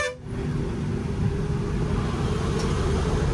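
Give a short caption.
Bus diesel engine running steadily under load, heard from inside the cabin: a deep drone with a faint whine slowly rising in pitch.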